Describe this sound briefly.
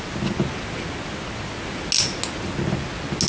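Snap-on TKN72 quarter-inch drive round-head ratchet, a 72-tooth mechanism, worked back and forth by hand: faint, very fine clicking of the pawl over the teeth.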